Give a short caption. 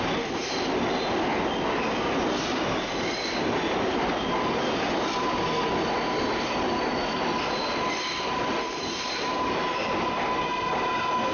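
R142A subway train pulling into an underground station and running along the platform: steady wheel-on-rail noise with short squeals and clicks over the rail joints.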